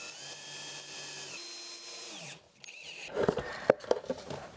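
Cordless drill running into a wooden block: the motor whine rises to speed, holds steady, then winds down and stops about two and a half seconds in. Scattered wooden knocks and clicks follow as the board is handled.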